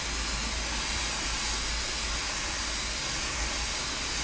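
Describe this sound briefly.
Handheld gas torch burning with a steady hiss as its flame plays on an aluminium plate.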